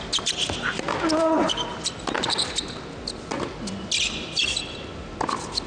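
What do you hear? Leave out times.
Tennis rally on a hard court.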